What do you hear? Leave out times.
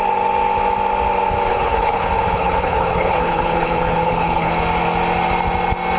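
Kawasaki Zephyr's air-cooled inline-four engine running steadily on the road, its pitch drifting slowly up and down with the throttle.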